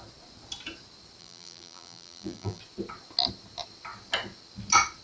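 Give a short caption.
Small scattered clicks and ticks of the metal tuning machines on an acoustic guitar's headstock being worked loose by hand for removal.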